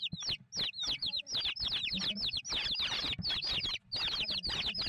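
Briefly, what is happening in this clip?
A bucketful of about eight or nine chicks peeping loudly and without pause.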